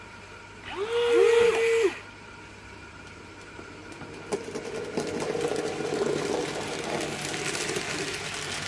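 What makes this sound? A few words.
model train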